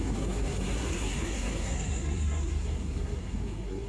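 Diesel multiple unit (DMU) passenger train at the platform, slowly pulling in or just drawing up: a steady, heavy low diesel rumble under a hiss of wheel and rail noise, easing slightly near the end.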